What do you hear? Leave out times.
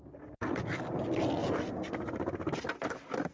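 Skateboard wheels rolling over rough tarmac in two stretches of gritty rumble, with several sharp clacks of the board hitting the ledge and ground during stalls.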